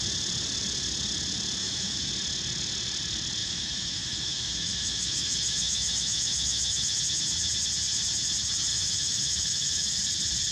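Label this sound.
insects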